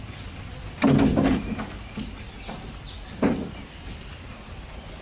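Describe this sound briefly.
Rabbits hopping and shifting on a wire-mesh hutch floor, making three dull knocks with a little rattle.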